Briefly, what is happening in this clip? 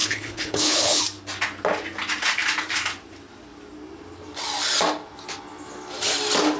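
Makita cordless drill running in short bursts, drilling pilot holes through a metal hinge into wood, with knocks of wood and tools being handled between runs.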